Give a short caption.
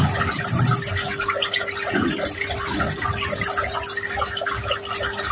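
Water trickling and dripping in a small decorative rock fountain, over a steady low hum.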